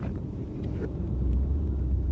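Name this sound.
vehicle rumble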